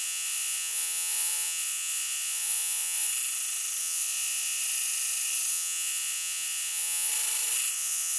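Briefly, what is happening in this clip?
Belt grinder running steadily while a 1095 steel knife blade is held against the belt on a 45-degree jig to grind a straight false edge.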